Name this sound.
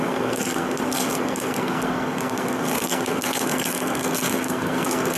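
cloth book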